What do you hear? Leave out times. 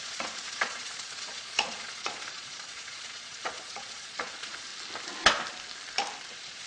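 Vegetables frying in butter in a frying pan, sizzling, while a wooden spatula stirs them with frequent clicks and scrapes against the pan.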